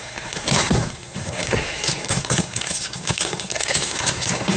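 Irregular knocks, clacks and rustling as objects are handled and packed into a case. The loudest knocks come about a second in.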